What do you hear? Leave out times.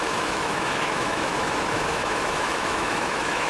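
Steady in-car driving noise of a car on a wet road, engine and tyre noise picked up inside the cabin by a windscreen dashcam.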